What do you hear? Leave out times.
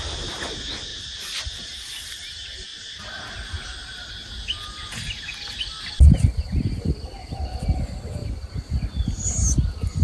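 A steady chorus of forest insects, an even high-pitched drone.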